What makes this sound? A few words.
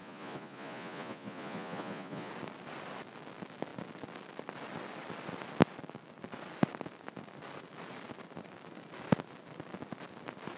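stylus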